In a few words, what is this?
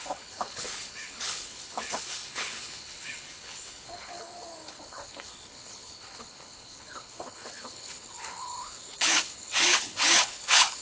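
cordless drill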